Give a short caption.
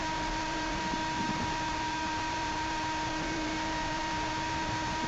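Sky Surfer RC plane's electric motor and propeller running at a steady pitch, over a constant hiss of wind noise.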